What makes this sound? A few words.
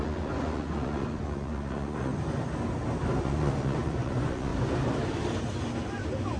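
streetcar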